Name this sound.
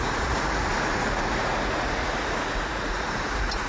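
ocean waves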